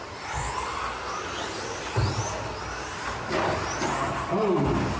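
Electric 13.5-turn brushless-motor stadium trucks racing on a carpet track, their motors whining up and down in pitch as they accelerate and slow. A few sharp knocks come in between.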